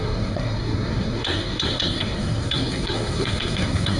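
Wood lathe running with a steady low hum while a turned piece spins in its chuck, with a scatter of light, irregular clicks starting about one and a half seconds in.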